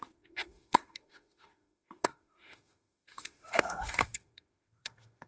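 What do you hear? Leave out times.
Tennis balls being rallied gently.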